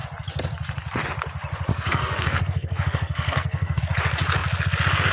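A bicycle ridden over a rough dirt track: a steady low rumble that pulses rapidly and evenly, with bursts of hiss that grow louder near the end.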